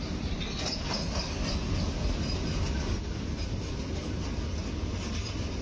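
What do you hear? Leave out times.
Freight train of covered goods wagons rolling past: a steady rumble of steel wheels on the rails with clattering over the track.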